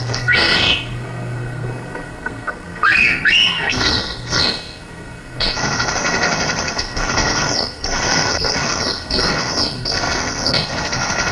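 Infant rhesus monkey giving high-pitched squeals and chirps. A burst of sharply rising squeals comes about three seconds in, followed by a steady run of shrill, repeated cries, about two a second. A faint low hum runs under the first couple of seconds.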